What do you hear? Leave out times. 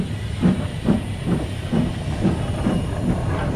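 Saddle-tank steam locomotive.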